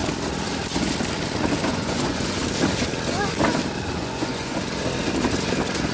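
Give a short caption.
Small engine of a motorized bicycle running.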